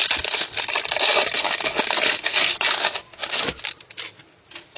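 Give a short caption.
A foil trading-card pack being torn open with a loud crinkling rip.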